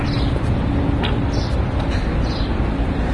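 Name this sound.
bird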